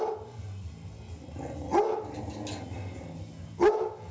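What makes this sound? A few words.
dog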